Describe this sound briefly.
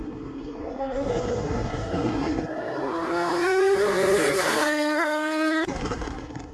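Kawasaki ZX-10R's inline-four engine at high revs through a run of curves, its note climbing under throttle and dropping at each shift or roll-off, with wind rush on the tail-mounted camera.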